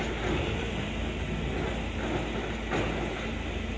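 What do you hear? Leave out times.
Volvo crawler excavator's diesel engine running steadily under load, with a couple of faint knocks of concrete rubble as the bucket works the debris pile.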